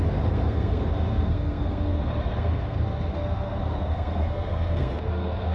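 Overland 4x4 driving fast on a paved road: a steady low rumble of engine and tyre noise that holds even throughout.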